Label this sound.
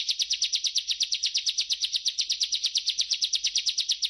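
bird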